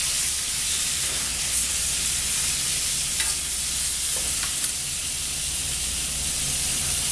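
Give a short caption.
Chopped potato, onion, celery and butternut squash sizzling steadily in hot oil in a pan, with a few light clicks of a utensil.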